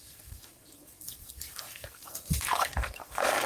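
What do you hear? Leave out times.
Water trickling and splashing as a fishing net is hauled up out of shallow ditch water.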